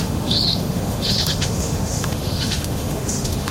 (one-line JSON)
{"title": "Kamay Botany Bay National Park, Kurnell, NSW, Australia - light rain in the afternoon", "date": "2013-06-01 15:00:00", "description": "recorded in kamay botany bay national park on the 1st day of winter. not far from where captain cook landed in 1770, where the gweagal people used to live.\nolympus ls-5.", "latitude": "-34.04", "longitude": "151.21", "altitude": "20", "timezone": "Australia/Sydney"}